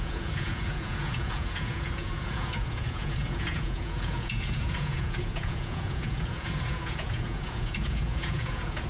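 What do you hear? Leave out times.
Stationary exercise bike being pedalled: a steady whirring rumble from the flywheel with a faint hum, and scattered clicks and rattles from the mechanism.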